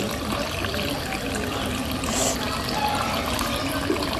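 Water trickling and dripping off a wet cast net as it is lifted and gathered over a pond.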